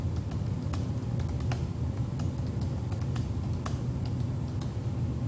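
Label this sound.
keyboard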